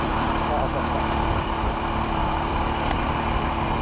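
Trail motorcycle engine running at a steady pace, with wind rumbling on the microphone. A single sharp click about three seconds in.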